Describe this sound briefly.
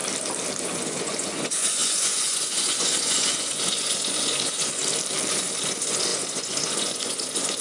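Red lentil fritters (masoor dal bora) sizzling steadily as they deep-fry in hot oil in a kadai.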